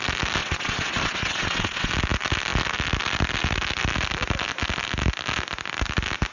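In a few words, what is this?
firecrackers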